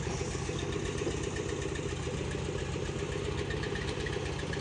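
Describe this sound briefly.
A 1958 Chevrolet Biscayne's engine idling steadily as the car creeps down a trailer ramp.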